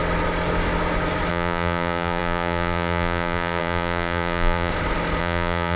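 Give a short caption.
Honda CRF250 Rally motorcycle's single-cylinder engine running at a steady cruising pitch, under a constant rush of wind and road noise.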